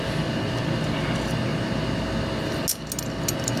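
Plated metal drawer pulls and backplates clinking together in the hands, a few short sharp clinks starting about three seconds in. Under them is a steady background hum.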